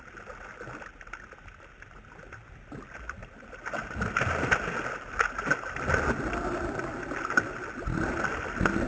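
Water splashing and slapping as a hooked speckled trout thrashes at the surface beside a kayak. The splashing comes in uneven surges that grow louder from about three and a half seconds in.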